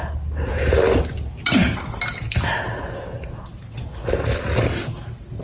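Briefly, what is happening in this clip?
Someone eating instant noodles in broth, sipping from a spoon and chewing, with a metal spoon and fork clinking against a ceramic plate several times.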